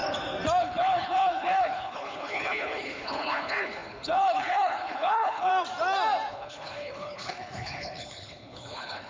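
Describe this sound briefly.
Basketball scrimmage on a hardwood gym floor: the ball bouncing, sneakers squeaking in short chirps, and players calling out, all echoing in a large hall.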